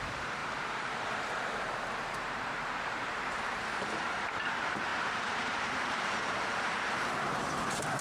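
Street traffic: cars passing on the road below, a steady wash of tyre and engine noise that grows louder near the end.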